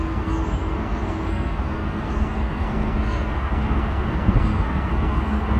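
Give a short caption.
GE AC44C6M diesel locomotive at the head of a coal train.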